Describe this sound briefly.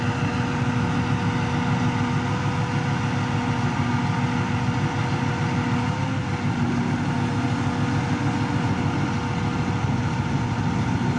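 Crane truck's diesel engine running steadily, with a constant whine over the engine noise.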